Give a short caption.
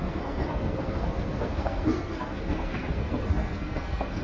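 Passenger trains rolling slowly over the station approach tracks.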